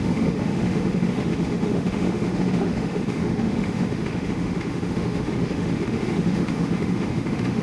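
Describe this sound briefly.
An engine or motor running steadily: a continuous low rumble with no breaks or changes.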